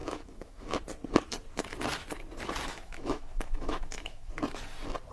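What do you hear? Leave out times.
Close-miked crunching bites and chewing of matcha-powdered ice, a dense run of crisp crunches.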